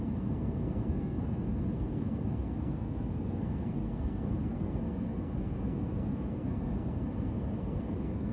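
Airbus A320 cabin noise heard from a window seat on approach: a steady, unchanging low rumble of the jet engines and the air rushing past the fuselage.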